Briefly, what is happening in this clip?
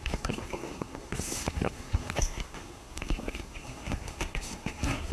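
Handling noise of a clip-on lapel microphone being fastened onto clothing: irregular sharp clicks and knocks with rubbing between them.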